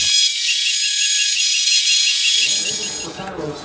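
Bridgeport vertical mill's endmill taking a light dry finishing cut in a cast iron Dana 60 axle housing: a steady high-pitched whine made of many tones, which stops about three and a half seconds in.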